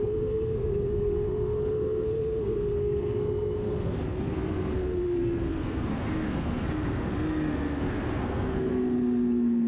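Motorcycle engine running at high revs with wind rush. About halfway through the revs drop as the bike slows for a corner, then settle to a lower steady note through the turn.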